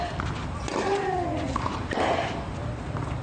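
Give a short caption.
Tennis rally on a clay court.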